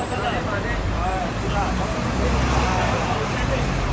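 Several people talking over the low, steady hum of a running vehicle engine, which grows stronger about half a second in.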